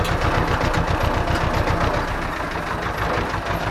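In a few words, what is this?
tractor engine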